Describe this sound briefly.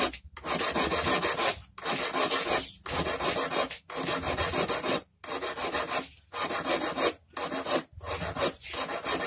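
Small hand file rasping on the steel wire of a hand-made eel hook clamped in locking pliers, in repeated short strokes: the hook's point being sharpened.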